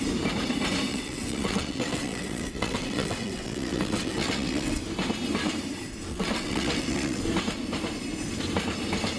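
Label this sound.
freight train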